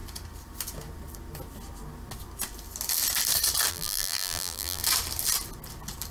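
Foil Upper Deck Synergy hockey card pack torn open by hand: light rustling of the wrapper, then a crinkling rip about two and a half seconds in that lasts a couple of seconds.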